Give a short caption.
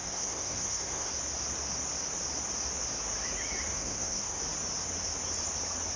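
Steady, high-pitched chorus of forest insects, pulsing slightly.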